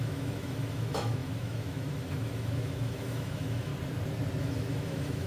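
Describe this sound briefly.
A steady mechanical hum made of several even low tones, with a few light clicks and a brief hiss.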